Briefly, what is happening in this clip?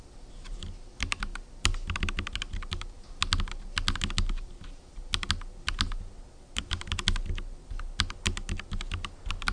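Fast, continuous typing on a NuPhy Halo75 mechanical keyboard fitted with NuPhy NightBreeze linear switches and PBT double-shot keycaps.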